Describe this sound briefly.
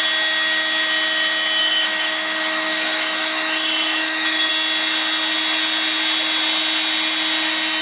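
Electric spindle of an 8' x 4' rack-and-pinion CNC milling machine routing curved slots through a sheet. It gives a steady whine of several held tones over a constant cutting hiss.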